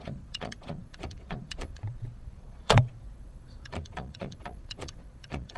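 Lexus IS300 door lock actuator being cycled from the door switch: a series of clicks, short motor buzzes and one loud clack about two and a half seconds in. The actuator is lazy: it tries to lock but does not go all the way.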